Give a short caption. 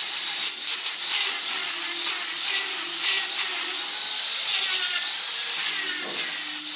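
Electric angle grinder fitted with a sanding drum, running and abrading hardwood along the inside of a curved railing piece.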